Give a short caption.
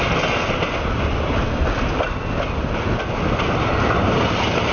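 Intermodal container train, double-stack well cars, rolling steadily past close by. The wheels clatter and click over the track without a break.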